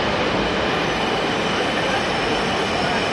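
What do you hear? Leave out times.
Dhaka Metro Rail train pulling in and braking to a stop: a steady rush of wheels on rail.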